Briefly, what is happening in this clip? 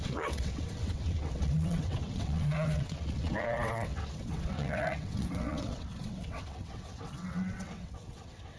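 Zwartbles ewes bleating several times as the flock moves along, the first bleat the loudest, with a few shorter low calls in between.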